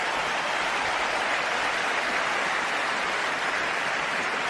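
Audience applauding steadily after a line in a speech.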